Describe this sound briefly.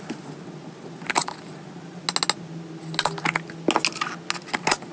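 Clear plastic storage containers with push-button lids being handled and unpacked: many sharp plastic clicks and clacks as boxes and lids knock and snap, with stretches of rustling packaging in between.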